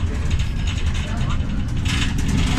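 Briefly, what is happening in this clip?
Inside a 2007 MAN NL313 CNG city bus under way.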